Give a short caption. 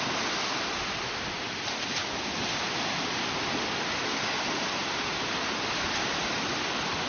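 Sea surf breaking and washing onto the shore: a steady, loud rushing of water.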